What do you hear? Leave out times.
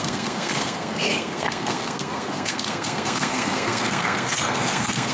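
Scuffling of a Bengal cat and a Malamute-Husky dog through dry leaves and bark mulch around a small palm: irregular sharp crackles and rustles over a steady background hiss.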